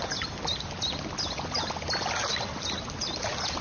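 Water lapping and trickling around an inflatable kayak, with a bird repeating a short high chirp two or three times a second.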